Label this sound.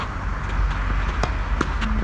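tennis racket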